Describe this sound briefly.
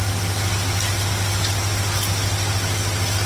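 A steady low hum, with now and then a light clink of spoons and dishes as people eat.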